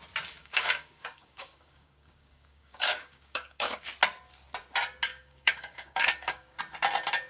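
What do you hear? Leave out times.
Wrench clinking and clicking against steel nuts and bolts as 5/16-inch nuts are tightened down on the bolts through a hand-truck dolly frame. The clicks come in short irregular clusters, some with a faint metallic ring.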